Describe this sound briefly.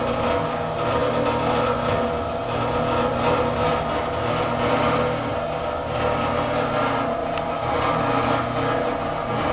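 Automatic band saw blade sharpener and setter running, a steady motor hum under a fast, continuous mechanical clatter as the machine works through a band saw blade.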